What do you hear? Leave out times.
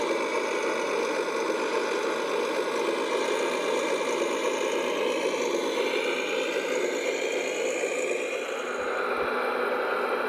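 Scale radio-controlled construction machine running steadily, its motors and drive giving a continuous whirr with several whining tones.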